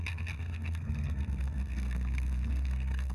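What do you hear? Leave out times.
Polaris snowmobile engine running as the sled travels over snow, its engine note shifting now and then with the throttle.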